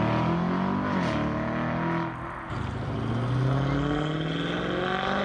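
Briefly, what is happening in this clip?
Performance cars accelerating hard away one after another, each engine revving up through the gears.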